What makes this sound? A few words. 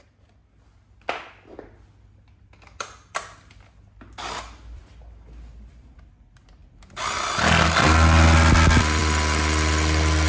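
drill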